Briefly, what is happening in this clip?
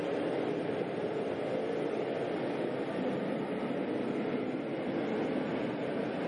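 J79-11B turbojet running on a test stand: a steady, loud jet roar.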